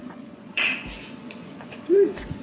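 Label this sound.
eating noodles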